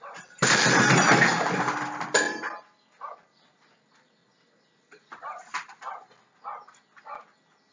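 A dog-deterrent trap on a kitchen counter goes off as the dog tugs the meat on its string: a loud metal clattering crash lasting about two seconds, with some ringing. Short barks or yaps come about once a second before and after.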